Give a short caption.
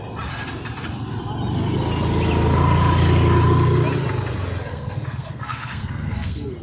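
A motorcycle engine coming close and passing.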